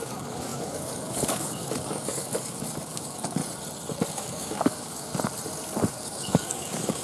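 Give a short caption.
Axial SCX10 radio-controlled crawler truck driving over a dirt trail: its electric motor and gears whine.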